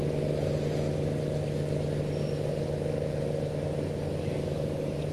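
Large fishing vessel's diesel engine running steadily as the ship comes in slowly to the quay: a constant low hum that holds one pitch throughout.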